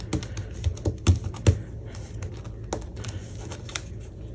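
Scattered light clicks and taps of fingers and fingernails handling a small cardstock piece on a craft mat, the sharpest two a little over a second in, fewer and fainter afterwards.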